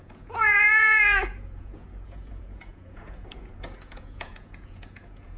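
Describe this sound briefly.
Tonkinese cat meowing to beg for treats.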